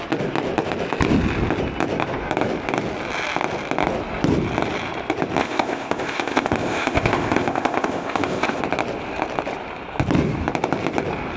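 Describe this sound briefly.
Aerial fireworks shells bursting in quick succession: a dense, continuous run of bangs and crackles.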